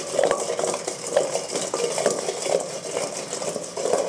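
Oiled fingerling potato halves tumbling and knocking against a stainless steel mixing bowl as it is shaken to toss them. The bowl is shaken in repeated strokes, about two a second, each a swish of tumbling potatoes with sharp clicks against the metal.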